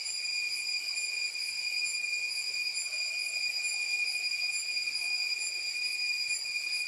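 Cicadas droning in the trees: one steady, unchanging high-pitched buzz.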